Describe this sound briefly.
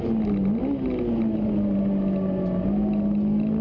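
Honda S2000's four-cylinder engine heard from inside the cabin under hard track driving.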